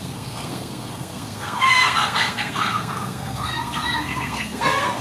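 Rooster calling from inside a wire cage: a run of calls starting about one and a half seconds in, loudest at first, with a last call near the end.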